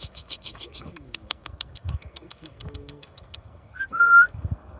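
A person whistling to call horses: two short, steady whistles near the end, after a quick run of high clicks that slow down over the first few seconds.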